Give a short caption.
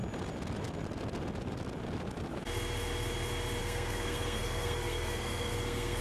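Vehicle driving on the road: a steady engine drone with tyre and wind noise, with no rise or fall in pitch.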